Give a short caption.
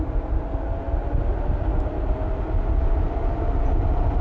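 Knobby mountain-bike tyres humming on asphalt at speed.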